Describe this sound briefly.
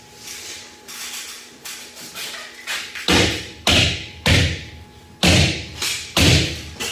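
Collated drywall screw gun driving screws through ceiling drywall into the joists: a string of short, sharp bursts, about six in quick succession.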